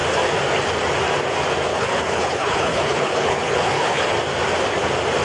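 Wind fans blowing steadily across an indoor pool to sail dinghies: a loud, even rush with a low hum underneath.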